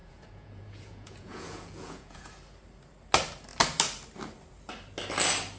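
Plastic snap clips of an Acer Spin 1 laptop's bottom cover clicking loose as the case is pried apart with a metal pry tool: about four sharp clicks past the middle, then a short scrape of plastic near the end.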